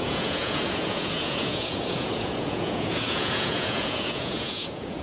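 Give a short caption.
A crocodile scraping sand over its nest: rasping sand scrapes that come in several long strokes.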